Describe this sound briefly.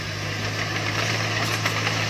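Diesel engine of a heavy construction machine running steadily.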